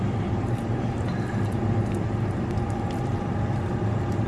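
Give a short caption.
Metal spoon clinking against ceramic bowls while scooping tuna.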